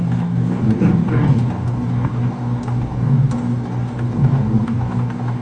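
Light, irregular clicks of small tactile push buttons being pressed on an FPGA development board, over a steady low hum.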